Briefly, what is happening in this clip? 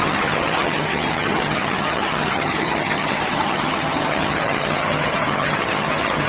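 Water spilling over a small stone weir from a pond into a creek: a steady rushing splash.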